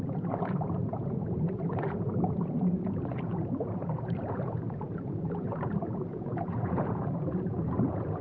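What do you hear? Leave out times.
Aquarium water bubbling and gurgling steadily, a low continuous burble dotted with many small bubble pops.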